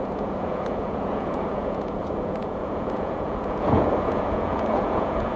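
Steady tyre and road noise of a car driving on a slushy, snow-covered highway, heard from inside the car, with a brief louder swell about three and a half seconds in. The audio drops out for an instant near the end.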